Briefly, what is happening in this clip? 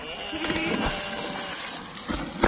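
Rooster crowing.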